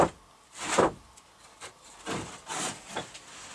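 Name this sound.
power saw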